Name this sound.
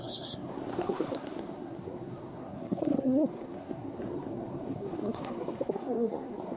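pigeon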